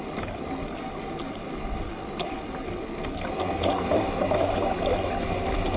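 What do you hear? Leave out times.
Onboard sound of a radio-controlled model boat: its drive makes a steady mechanical whir with a thin high whine and fast rattling clicks, mixed with water washing against the hull.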